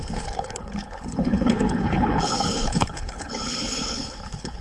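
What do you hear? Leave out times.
Underwater recording.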